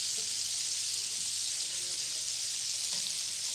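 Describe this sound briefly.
Flour-coated chicken pieces deep-frying in hot oil, a steady sizzling hiss, while the pieces are turned with a metal spatula.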